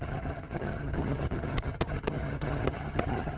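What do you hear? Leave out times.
BMW F900R parallel-twin engine running at riding speed, under a heavy rush of wind on the helmet microphone. The engine's pitch wavers a little with the throttle.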